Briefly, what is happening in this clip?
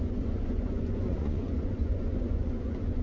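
Steady road noise of a car cruising at motorway speed on a rain-soaked road, heard from inside the cabin: a low, even rumble of tyres on wet tarmac with a faint steady engine hum.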